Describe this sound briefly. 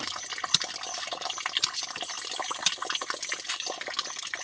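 Knife chopping peeled potatoes into a metal pot: a run of sharp, irregular taps and clicks over a steady watery hiss.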